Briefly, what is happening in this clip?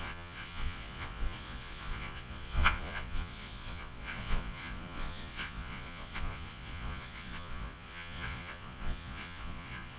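Footsteps crunching on a gravel and rock trail at a steady walking pace, over a low rumble of wind and handling noise on a body-worn action camera.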